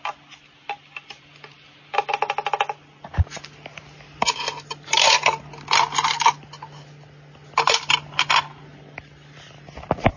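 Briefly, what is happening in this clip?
Hard plastic clicking, rattling and scraping as a clear plastic toy box and a Roblox figure with its small plastic accessories are handled.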